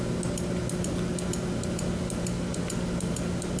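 Computer mouse button clicked rapidly and repeatedly, about five faint clicks a second, over a low steady hum.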